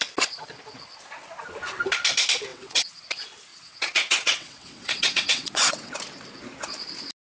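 Steel mason's trowel scraping and tapping against wet mortar and bricks, a run of short scrapes and clicks in clusters, as a course of bricks is laid and excess mortar is scraped from the joints.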